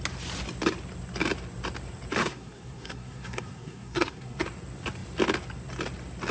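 A mouthful of crunchy Taco Bell cheddar crisps being chewed with the mouth closed: a string of soft, irregular crunches over a low steady hum.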